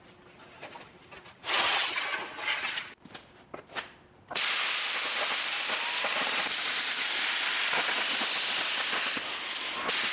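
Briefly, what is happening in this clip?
Handheld Miller Spectrum 625 X-TREME air plasma cutter cutting 16-gauge steel sheet along a template.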